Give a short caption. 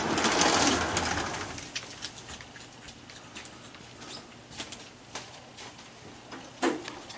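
Raccoons feeding at a plastic kiddie pool on a wooden deck: many small clicks and scrapes of claws and food.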